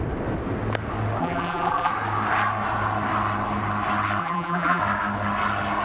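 Fairchild Metro twin turboprop taxiing past, its Garrett TPE331 engines and propellers giving a steady low hum with a hiss above. The hum and hiss fill in about a second in, just after a short click.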